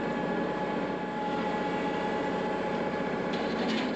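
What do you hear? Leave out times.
Kubota L3301 tractor's three-cylinder diesel engine running steadily, with a few light knocks.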